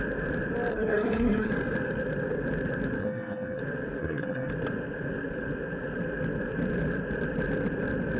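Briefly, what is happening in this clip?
Wind buffeting and road and tyre noise picked up by a camera mounted on a racing bicycle riding in a peloton, loud and steady.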